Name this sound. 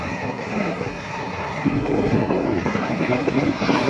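jet engine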